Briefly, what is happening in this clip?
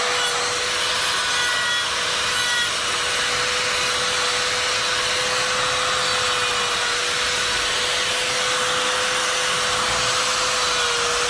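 Electric die grinder running continuously at high speed with a steady whine, its burr grinding into the wood of a bear carving. The pitch dips slightly now and then as the burr bites.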